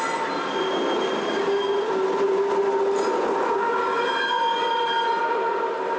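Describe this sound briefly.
Box cars of a freight work train rolling past close by. Their steel wheels squeal, with several thin high tones that come and go over the rumble of the cars.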